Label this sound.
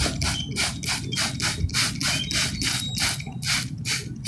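water sprayer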